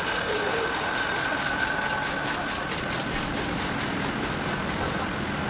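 Matchstick-making machinery running: a steady mechanical din with a fast, even clatter and a steady high whine.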